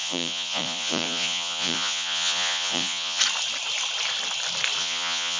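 Thick fish-acar sauce simmering and sizzling in a wok with a steady hiss, while a wooden spatula stirs it, making a few soft wet strokes in the first three seconds.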